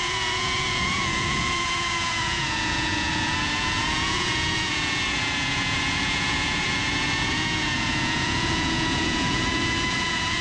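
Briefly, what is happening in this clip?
FPV quadcopter's brushless motors and propellers whining steadily in flight, the pitch drifting gently up and down as the throttle changes.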